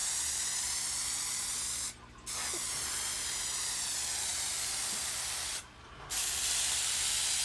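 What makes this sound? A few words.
spray paint can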